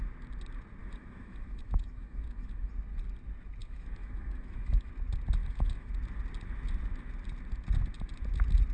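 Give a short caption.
Mountain bike descending a rocky, dusty dirt trail: tyres crunching over loose stones and the bike rattling and knocking over bumps, over a steady low rumble.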